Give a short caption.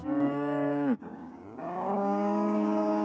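Young cattle mooing.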